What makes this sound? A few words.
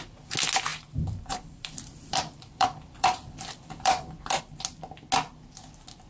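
slime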